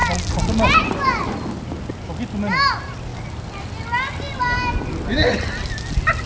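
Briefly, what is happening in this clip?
Children's high voices calling and squealing several times over the steady hiss of lawn sprinklers spraying water.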